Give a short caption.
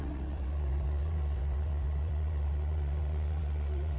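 Bobcat T140 compact track loader's 49 hp Kubota diesel engine running steadily as the machine maneuvers on its rubber tracks.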